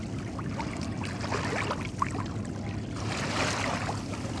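Water splashing and trickling around a small boat as a fishing longline is hauled in, over a low steady rumble.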